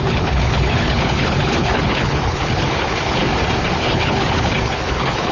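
Heavy rain falling steadily in a downpour, an even hiss with fine pattering, over a steady low rumble.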